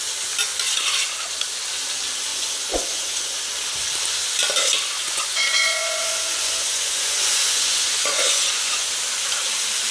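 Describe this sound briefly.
Boiled mutton pieces frying in hot oil in a steel kadai with onions.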